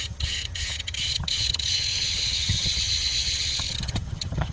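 Fishing reel being cranked while reeling in a fish on a bent rod, a steady raspy whir, over wind rumbling on the microphone, with a few low knocks near the end.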